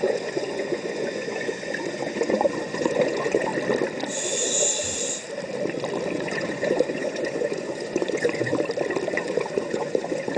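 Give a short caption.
Underwater ambience.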